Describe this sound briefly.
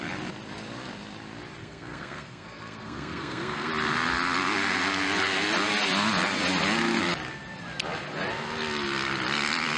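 250cc MX2 motocross bikes racing on a dirt track, their engines revving up and dropping back over and over as the riders shift and roll off for corners.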